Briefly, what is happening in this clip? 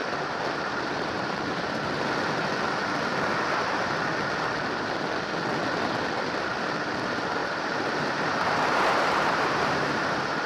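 Weight-shift microlight trike in flight: steady engine drone with wind rushing over the open cockpit, the noise swelling and easing several times.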